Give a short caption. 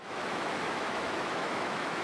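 Steady rushing of a huge waterfall, a wide curtain of water plunging into its basin.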